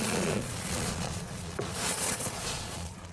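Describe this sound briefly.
A woven plastic sack rustles and crinkles in irregular bursts as newborn kittens squirm on it and a hand moves among them.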